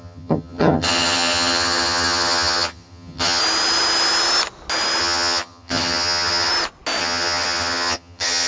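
Power drill with a small bit boring pilot holes through a fibreglass sandwich deck, in six short runs of a steady whine that climbs slightly in pitch during each run. A knock sounds just before the first run.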